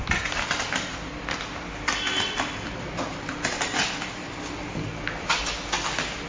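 Courier mailer packaging being slit open along its edge with a small hand tool: scratchy scraping and crinkling of the packaging in several short, irregular bursts.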